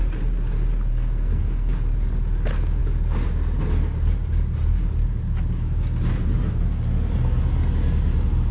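Outdoor street ambience: a steady low rumble with scattered short clicks and knocks through the middle.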